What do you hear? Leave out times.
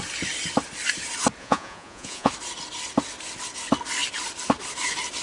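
A hand smearing wet mud over the outside of an aluminium pot.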